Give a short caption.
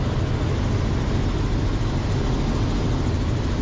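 Helicopter in flight heard from inside the cabin.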